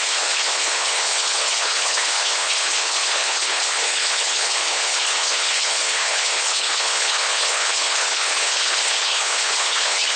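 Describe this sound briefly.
Steady rain shower falling, an even wash of rain with many individual drops ticking sharply on nearby surfaces.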